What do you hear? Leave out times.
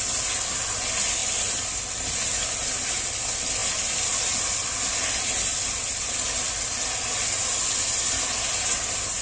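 Chicken pieces and almonds sizzling as they brown in hot oil in a pot, stirred with a wooden spoon: a steady frying hiss.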